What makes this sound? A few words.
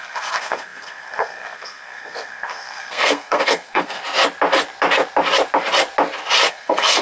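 hand plane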